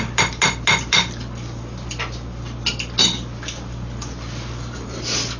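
Spoons and chopsticks clinking against stone bowls and dishes while people eat. There is a quick run of about six sharp clicks in the first second, then occasional lighter taps.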